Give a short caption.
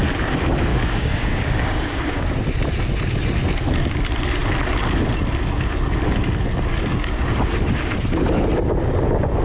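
Steady, loud wind buffeting on a GoPro action camera's microphone while cycling at speed, mixed with bicycle tyre and road rumble.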